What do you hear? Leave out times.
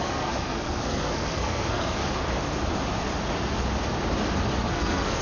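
Freight train tank cars rolling past: a steady rumble of steel wheels on rail.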